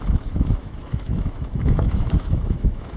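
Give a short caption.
Mountain bike riding fast down a gravel and dirt trail: wind buffeting the helmet-camera microphone, tyres crunching over loose stones, and the bike rattling and knocking over rough ground.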